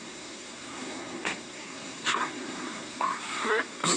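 A baby's faint cooing squeaks, a few short pitched sounds that bend in pitch, with a small click about one and a half seconds in.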